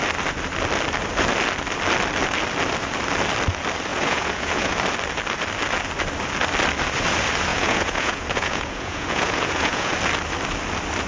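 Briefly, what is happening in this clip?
Heavy wind rushing over a helmet-mounted camera's microphone while riding at speed.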